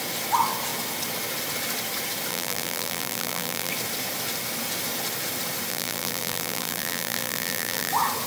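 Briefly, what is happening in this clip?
A steady, even rushing hiss like running water.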